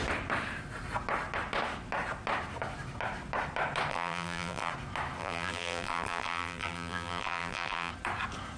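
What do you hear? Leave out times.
Chalk writing on a blackboard: a quick, uneven run of sharp taps and short scratchy strokes as words are written.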